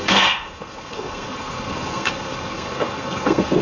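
.22 air rifle firing a single shot: one sharp report with a short ringing tail just after the start, followed about two seconds later by a faint click.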